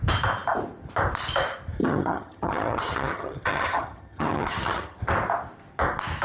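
Table tennis rally: the ball clicks off the rubber-covered paddles and bounces on the table in a steady back-and-forth, about two hits a second.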